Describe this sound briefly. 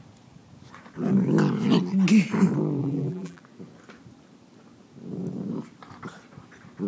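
Dogs growling in rough play, in bursts.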